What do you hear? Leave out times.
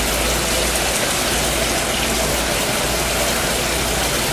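Steady, even hiss of background noise with no distinct events.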